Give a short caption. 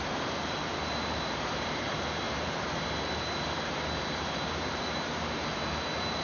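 Three-layer blown film co-extrusion line running: a steady industrial roar of motors and air blowers with a low hum underneath and a thin, steady high whine.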